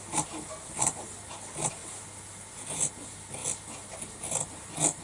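Scissors snipping through fabric, a series of short sharp cuts at an irregular pace of roughly one or two a second as a circle is cut out.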